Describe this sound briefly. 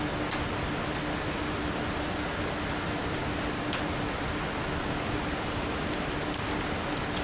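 Typing on a Toshiba NB205 netbook's keyboard: faint, scattered key clicks in short clusters with pauses between them, over a faint steady hum.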